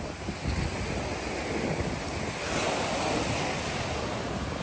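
Surf breaking and washing up a sandy beach, with wind buffeting the microphone. One wave swells louder a little past halfway through.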